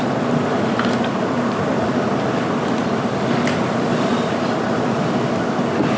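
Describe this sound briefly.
Steady room noise and faint hum through an open courtroom microphone, with a few faint clicks.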